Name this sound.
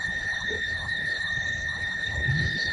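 drone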